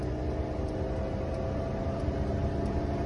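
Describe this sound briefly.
Motorhome engine heard from inside the cab, running hard at full throttle.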